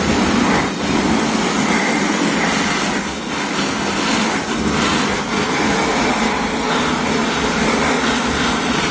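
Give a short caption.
Abrasive blast nozzle firing white fused alumina (white corundum) grit at a steel frame: a steady rushing hiss that dips briefly a few times.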